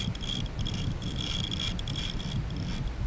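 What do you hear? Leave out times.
Spinning reel's drag clicking in fast rattling runs as a hooked fish pulls line off, with wind rumbling on the microphone.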